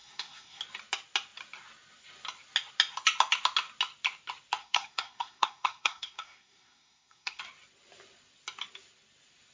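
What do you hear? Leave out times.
Metal spoon stirring a thin milky mixture in a bowl and clinking against its sides.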